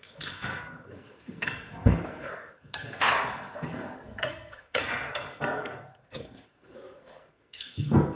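Ice axe pick scraping and knocking on resin climbing holds during dry tooling, with irregular scrapes and a heavier knock about two seconds in.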